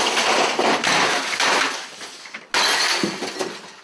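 A desk computer being smashed with repeated crashing blows, with clattering and breaking. Loud bursts of blows start at once, come again a little under three seconds in, and again just before the end.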